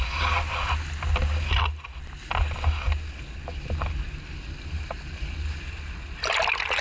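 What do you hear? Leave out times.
Wind rumbling on an action camera's microphone over water sloshing and splashing around a sport-fishing boat, with louder bursts of splashing as the hooked fish is fought at the surface.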